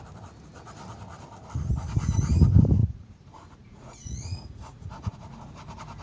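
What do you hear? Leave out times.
Ballpoint pen scribbling on notebook paper, with a few low thumps.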